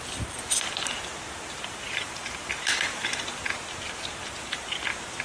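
Cat crunching dry kibble: faint, scattered crisp crunches, the loudest about two and a half seconds in.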